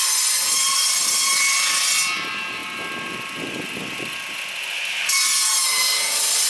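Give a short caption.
Firewood saw-and-splitter machine running steadily.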